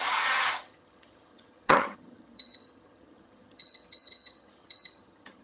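A short hiss of spray oil, then a loud clunk about one and a half seconds in as the basket is pushed back into an Innsky air fryer. After that come five short high beeps from the fryer's touch panel as the time and temperature are set.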